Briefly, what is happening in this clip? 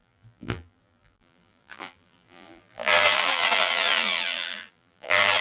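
Electric drill run in two short bursts that fade away.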